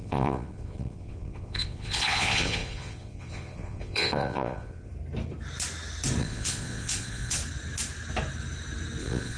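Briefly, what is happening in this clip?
Boiling water poured from a ceramic bowl onto sugar in a metal saucepan, splashing in two pours, with a few knocks of the bowl against the pot.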